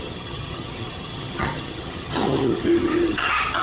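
A short vocal sound, falling in pitch and then held for about a second, followed near the end by two brief, sharp clinking noises.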